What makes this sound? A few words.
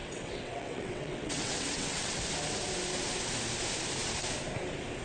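hiss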